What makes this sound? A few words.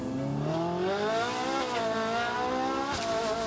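car exhaust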